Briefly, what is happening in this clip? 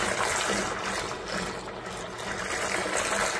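Danisse mini ultrasonic turbo washing machine running submerged in a tub of water and clothes.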